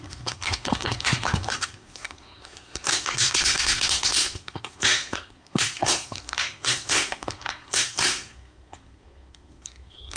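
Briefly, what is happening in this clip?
Plastic candy-egg packaging being handled and unwrapped: sharp crinkling and tearing of plastic wrappers and foil, in clusters of crackles.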